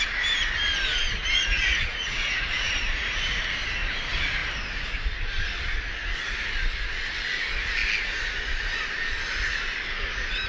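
A flock of gulls calling, with many short overlapping squawks and cries, over a low rumble.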